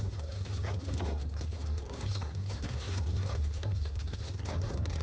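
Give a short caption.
Industrial shredder running under load, a steady low motor hum under frequent sharp cracks and crunches as it breaks up scrap.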